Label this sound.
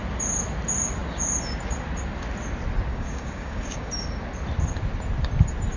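cricket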